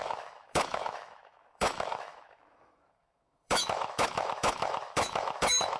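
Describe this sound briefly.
Live Free Armory AMP 9mm pistol firing about twenty shots, in quick strings with slower single shots between.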